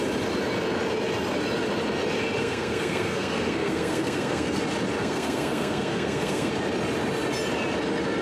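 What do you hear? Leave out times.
A CSX freight train's cars rolling past at a grade crossing: a loud, steady rumble and clatter of steel wheels over the rail, with faint high wheel squeals at times.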